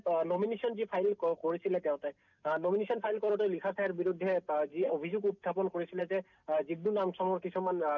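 Speech only: one person talking steadily in Assamese over a telephone line, with the thin, narrow sound of a phone call.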